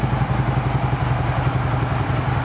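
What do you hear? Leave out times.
Harley-Davidson Street Glide's Twin Cam 103 V-twin idling steadily, with an even low pulse and no revving.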